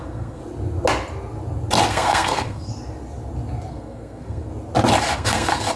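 Metal spoon scooping wheat flour out of a paper flour bag and tipping it into a small measuring cup: paper rustling, spoon scraping and light taps, in a few short bursts.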